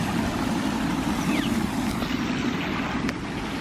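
Water running and splashing steadily over the rocks of an outdoor fountain.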